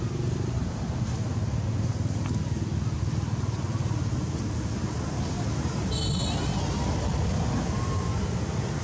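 Steady low rumble of a motor vehicle engine or road traffic, with a brief high chirp about six seconds in.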